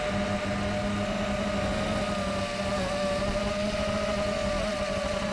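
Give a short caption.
Brushless motors and three-blade 5x4 propellers of an RCX 250 mini racing quadcopter in flight, heard from its onboard camera: a loud, steady buzzing whine of several tones over rushing noise.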